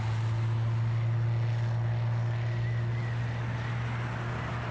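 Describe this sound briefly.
Cessna T206H's turbocharged six-cylinder piston engine and propeller droning through a takeoff run.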